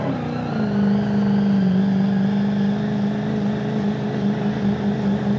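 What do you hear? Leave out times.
Engines of two lifted mud trucks, an ex-military six-wheel cargo truck and a big pickup, held at full throttle in a bumper-to-bumper tug of war, with tyres spinning on concrete.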